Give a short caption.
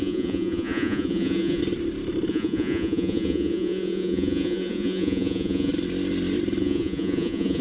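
Maico 700 dirt bike's big single-cylinder two-stroke engine running steadily while being ridden over rocky singletrack, its low engine note filling the sound, with occasional clatter from the bike on the rocks.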